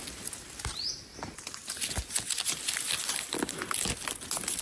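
Dry leaves and plant stems rustling and crackling in irregular bursts, with a sharper crack about four seconds in.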